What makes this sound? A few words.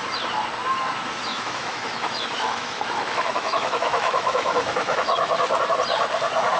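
dog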